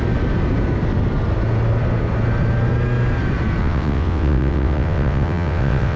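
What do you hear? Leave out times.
Porsche 944's four-cylinder engine under hard driving on a dirt rallycross course, heard from inside the cabin, its revs climbing, holding and dropping again and again as the car is pushed through the course.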